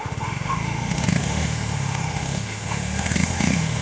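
ATV engine running steadily at an even pitch.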